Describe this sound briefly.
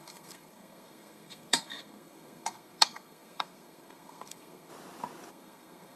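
Metal spoon and fork clinking against a frying pan and a ceramic plate as boiled potatoes are lifted out.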